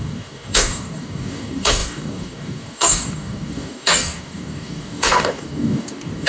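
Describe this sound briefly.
Sledgehammer blows splitting firewood rounds on a chopping block.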